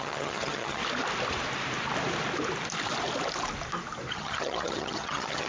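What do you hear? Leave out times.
Wind buffeting the microphone over small waves lapping in shallow water.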